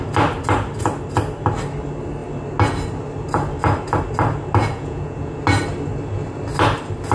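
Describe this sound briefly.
Chef's knife chopping garlic cloves on a plastic cutting board.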